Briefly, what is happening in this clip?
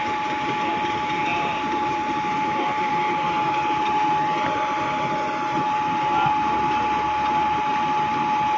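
Tube well's electric pump motor running steadily, a constant high whine over a rushing noise of water flowing in the irrigation channel.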